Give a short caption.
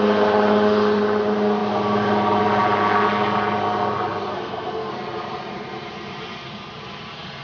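Grob G120TP's turboprop engine and propeller running as the aircraft taxies, a steady hum of several pitches over a turbine hiss.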